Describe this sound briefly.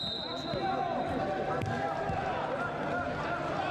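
Voices shouting and calling in a sports hall during a wrestling bout, with dull thuds of the wrestlers' bodies on the mat as one rolls the other.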